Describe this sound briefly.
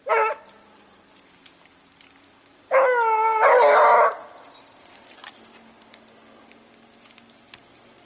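A rabbit-hunting dog giving voice.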